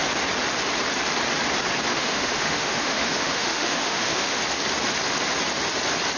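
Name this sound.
rain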